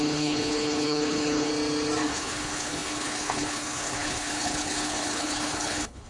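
Steady whine of a workshop machine's electric motor, a low hum with higher steady tones that shift a little about two seconds in; it cuts off suddenly about five and a half seconds in.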